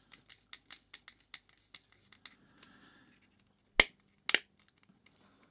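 Screwdriver working the cord-grip screws on a plastic BS1363 UK mains plug to loosen them: a run of small clicks and scrapes, about five a second at first, then two sharp clicks about half a second apart just after three and a half seconds in, the loudest sounds.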